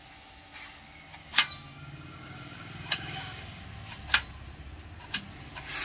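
Four sharp clicks about a second apart over a low rumble that grows louder after the first two seconds.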